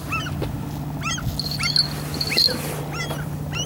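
Bird calling over open water: a string of short, sharp, downward-sliding calls about one every three-quarters of a second, changing near the end to longer calls that rise and fall.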